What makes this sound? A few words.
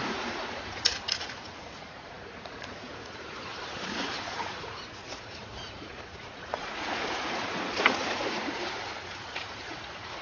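waves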